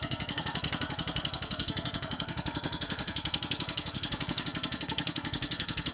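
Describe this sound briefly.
Diesel engine of a tubewell running steadily at a constant speed as it drives the water pump, with water gushing from the outlet pipe and splashing into a concrete tank.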